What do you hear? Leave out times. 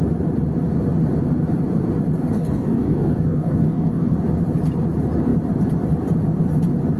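Steady drone of an airliner's jet engines and rushing airflow heard from inside the passenger cabin in flight.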